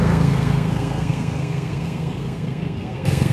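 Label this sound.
vehicle engine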